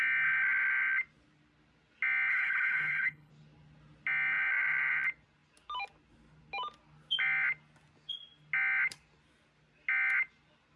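Emergency Alert System Required Weekly Test data bursts from an FM broadcast, heard through a Uniden BC370CRS scanner radio's speaker. Three roughly one-second SAME header bursts come a second apart. Then come two brief blips and three shorter end-of-message bursts.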